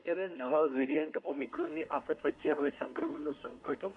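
Only speech: a newsreader reading a bulletin with no pause, sounding band-limited like broadcast audio.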